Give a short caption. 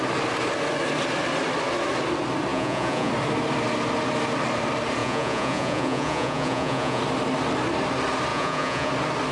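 Many 2013 Formula 1 cars' 2.4-litre V8 engines running together on the starting grid, held at high revs, their pitch repeatedly dipping and rising again as the drivers work the throttle.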